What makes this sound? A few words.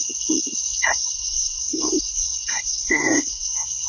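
insects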